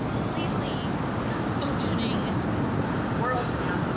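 Steady city-street and construction-site background noise, mostly traffic, with a brief distant voice about three and a half seconds in.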